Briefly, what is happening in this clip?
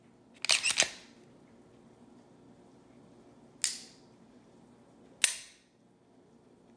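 Sharp metallic clicks from a Glock 19 pistol's trigger mechanism as the trigger is dry-fired. A single click comes first.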